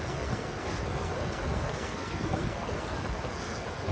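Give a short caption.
Water rushing fast through an opened beaver dam in a drainage channel, a steady rush of current. Wind buffets the microphone with an uneven low rumble.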